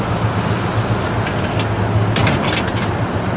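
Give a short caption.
Steady rain falling, an even hiss.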